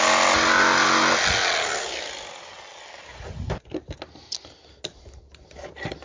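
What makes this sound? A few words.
jigsaw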